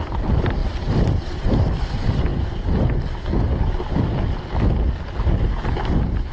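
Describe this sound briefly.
Wind buffeting the camera's microphone as a mountain bike rides fast over a forest dirt track, with the rumble and rattle of the bike over the rough ground.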